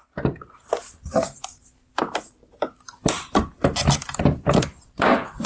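Plastic clicks and knocks from a wire-harness connector being unlatched and the plastic headlight housing and projector assembly being handled. The clicks come a few at a time at first and grow busier about halfway through.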